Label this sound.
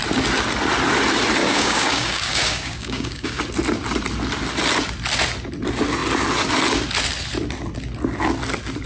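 paper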